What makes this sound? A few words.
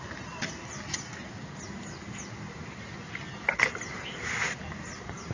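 handling noise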